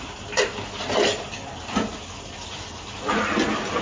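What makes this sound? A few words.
dishes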